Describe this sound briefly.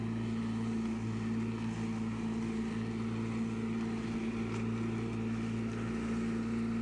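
Black & Decker 1800 W corded electric lawnmower running at a steady hum while cutting grass.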